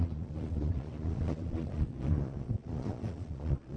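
Wind buffeting the microphone: a loud, gusting low rumble that rises and falls.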